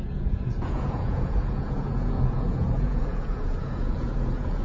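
Steady wind and road noise from a moving car, mostly a low rumble with wind flutter on the microphone. It grows fuller about half a second in and then holds steady.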